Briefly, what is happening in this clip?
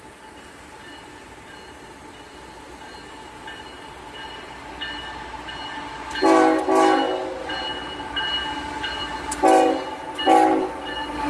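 A train drawing closer, its rumble and rattle growing louder. Over it, the horn sounds a series of blasts with several notes each.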